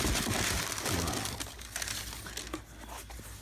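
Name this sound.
tissue paper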